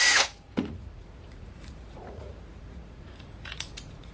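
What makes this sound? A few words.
cordless drill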